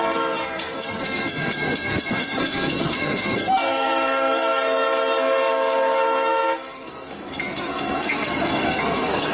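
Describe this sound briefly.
Leslie RS-3L three-chime air horn on a Norfolk Southern EMD SD40-2 sounding the grade-crossing signal: long, long, short, long.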